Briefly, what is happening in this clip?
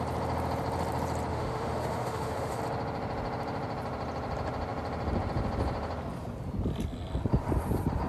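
Small electric water pump humming steadily as it pushes water through a plastic tube.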